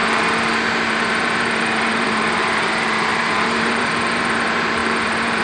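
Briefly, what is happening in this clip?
An intermodal gantry crane running with a steady hum as it hoists a highway trailer.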